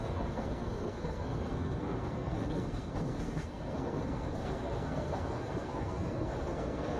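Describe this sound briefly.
Express passenger train running on the line: a steady, unbroken noise of the coaches' wheels on the rails.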